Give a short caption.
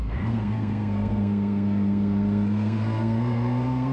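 Race car engine heard from inside the stripped, roll-caged cabin, its note climbing and easing off in long slow sweeps as the driver accelerates and lifts.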